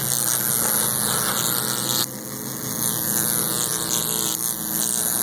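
Homemade Jacob's ladder's high-voltage arc buzzing between its two copper tubes, a steady electric hum. It drops away suddenly about two seconds in and then builds back up.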